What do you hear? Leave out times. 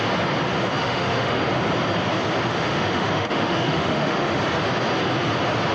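Twin MiG-21 turbojet engines of the Big Wind fire-fighting vehicle running at steady power as a continuous jet roar, with a faint, steady high whine on top. Water is being injected into their exhaust stream to blow out a fire.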